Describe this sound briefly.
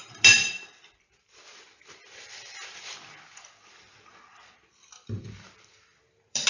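Metal fork and spoon clinking and scraping against a ceramic plate during eating, in irregular bursts with a few sharp, ringing clinks.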